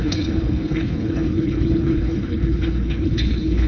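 Steady low hum with a held tone, with a few small, sharp metallic clicks and taps as a piston-stop position pin is fitted into an engine cylinder.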